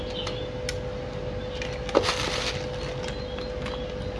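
Handling noise: small clicks and taps of plastic speedlite flash bodies being turned over in the hands, with a knock about two seconds in followed by a brief crinkle of bubble wrap. A faint steady hum sits underneath.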